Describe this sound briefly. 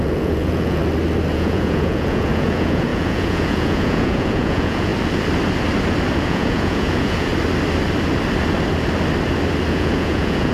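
A clipped wing Cub's Continental C-90 four-cylinder air-cooled engine and propeller running steadily in flight, under a loud, even rush of wind over the outside-mounted camera.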